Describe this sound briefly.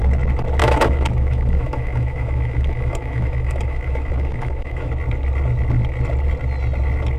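Loud, steady low rumble of wind and vibration on an action camera riding with a cyclocross bike, with rattling clicks as the bike jolts over pavement and grass.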